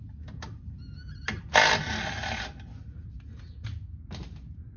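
Cordless impact driver running in one burst of about a second as it backs out a cylinder head bolt, with a few light metallic clicks of tool and bolt handling before and after.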